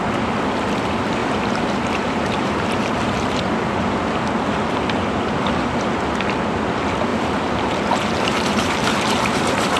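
Steady rush of the fast-flowing Yuba River, running high. Near the end come small clicks and splashes of a gold pan being worked in the shallows.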